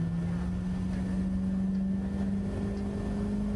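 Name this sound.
steam whistle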